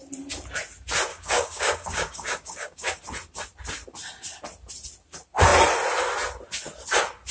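Rubbing and scraping noises in quick, irregular strokes, with a louder rough rushing stretch about five and a half seconds in that lasts about a second.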